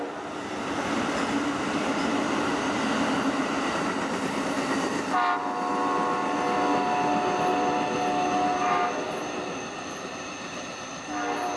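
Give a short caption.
Amtrak passenger train locomotive sounding its multi-chime horn while passing.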